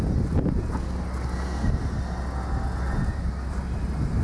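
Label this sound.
wind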